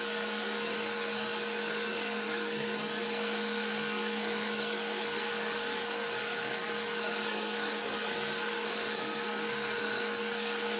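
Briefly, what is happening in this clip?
Compact router on a LowRider CNC v3, running at its lowest dial speed with a single-flute upcut bit milling MDF: a steady motor whine over the noise of the cut.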